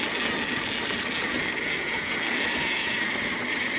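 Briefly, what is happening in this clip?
Mountain bike riding down a dirt trail: steady rush of wind over the camera microphone with tyre noise on the dirt and small rattling clicks from the bike.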